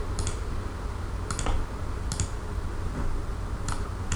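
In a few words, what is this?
computer mouse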